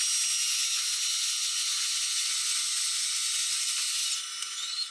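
Metal lathe running and facing the ends of steel tool-holder shanks held in the chuck, played back ten times faster than real time, so it comes out as a steady high-pitched whir. It dies away near the end.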